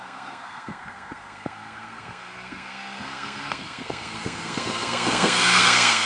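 A 2012 Honda CBF125's single-cylinder four-stroke engine approaching at a steady note and passing close by. It grows louder to a peak about five and a half seconds in, then starts to fade.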